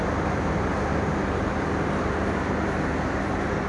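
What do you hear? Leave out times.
Steady station din with a constant low drone from a diesel locomotive idling on the tracks below.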